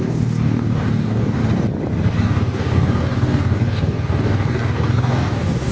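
Motorcycle engine running steadily while riding along, heard from the passenger seat, with road noise.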